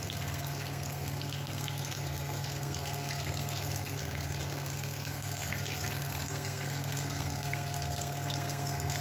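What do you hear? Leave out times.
Karimeen (pearl spot) fish shallow-frying in oil in a pan on a low flame: a steady sizzle full of small crackles, over a constant low hum.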